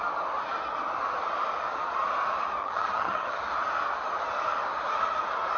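Steady din of a large flock of layer hens clucking and calling together, the many voices blending into one even, unbroken noise.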